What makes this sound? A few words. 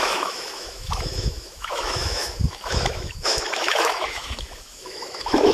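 boat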